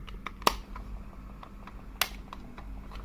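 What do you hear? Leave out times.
Sony Walkman WM-DD2 cassette mechanism running faintly.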